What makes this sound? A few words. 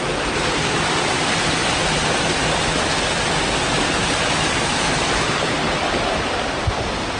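flowing water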